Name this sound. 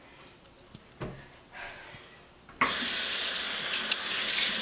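water tap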